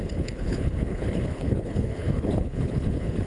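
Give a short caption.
Wind buffeting the microphone and the rumble and rattle of a mountain bike rolling fast over a dirt singletrack trail.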